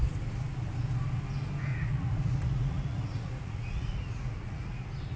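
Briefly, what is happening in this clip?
Birds calling now and then: short scattered chirps and calls over a steady low rumble.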